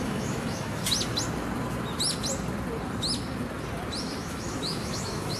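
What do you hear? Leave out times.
Small birds chirping: a long run of short, high chirps in quick succession, over a steady low background hum.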